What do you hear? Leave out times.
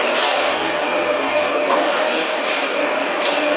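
Machine-shop noise.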